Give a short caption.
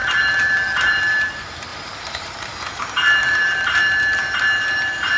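HO scale model freight train of container well cars running past on a curve of track.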